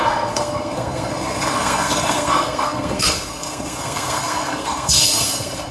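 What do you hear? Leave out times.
Two-nozzle pneumatic liquid filling machine running with a steady mechanical hum as it fills plastic jugs.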